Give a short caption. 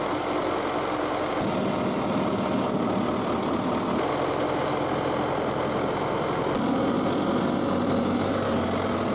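1976 John Deere 450-C crawler bulldozer's engine running steadily as the machine pushes a load of rock and gravel with its blade. The sound shifts abruptly several times.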